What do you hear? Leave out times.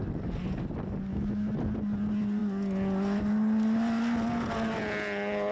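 Small rally hatchbacks' petrol engines revving hard at full throttle on a gravel stage.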